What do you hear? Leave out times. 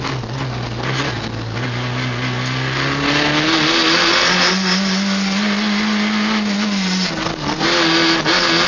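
Renault Clio RS rally car's four-cylinder engine at full throttle, heard from inside the cabin. It holds a high, steady note, and the pitch drops and climbs again several times as the driver brakes, changes gear and accelerates through corners.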